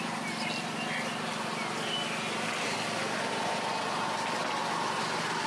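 Steady background noise with a low hum under it, like an engine running nearby, and a couple of faint clicks.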